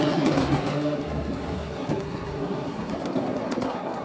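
1/8-scale ride-on miniature train running along its track, a steady running noise of the train that slowly grows quieter.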